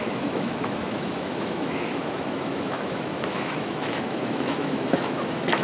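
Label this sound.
cable spool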